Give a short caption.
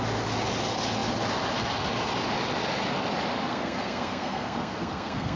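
Steady rushing outdoor noise that slowly fades.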